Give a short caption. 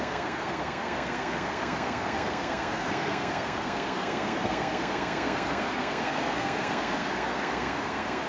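Small sea waves breaking and washing up over a flat sandy shore: a steady hiss of surf.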